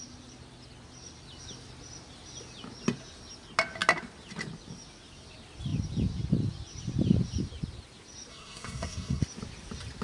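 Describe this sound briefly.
Small birds chirping steadily in the background.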